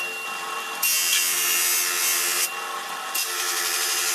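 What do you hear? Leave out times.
Bench-mounted electric motor spinning a grinding wheel, with a steel saw-blade knife pressed against it: a steady grinding rasp over the motor's hum.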